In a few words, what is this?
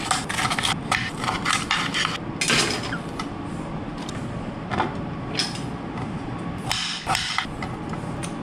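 kitchen knife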